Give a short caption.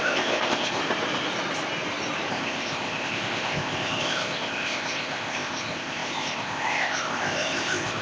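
CN double-stack intermodal container train rolling past: steady rumble of the well cars' wheels on the rail, with clicking over rail joints and a faint high wheel squeal.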